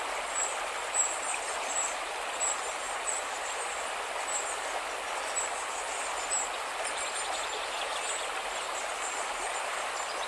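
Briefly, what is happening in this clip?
Steady rushing of a snowmelt-fed mountain river, with repeated short, high chirps over it.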